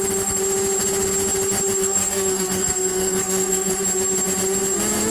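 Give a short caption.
Brushless motors and propellers of a Diatone Blade 250 quadcopter, heard from the camera on board: a loud, steady whine over a rushing hiss.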